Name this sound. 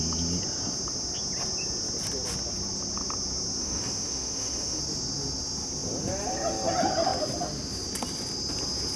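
insects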